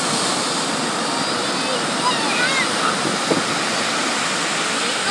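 Ocean surf washing and breaking in a steady rush, with faint high children's voices calling now and then over it.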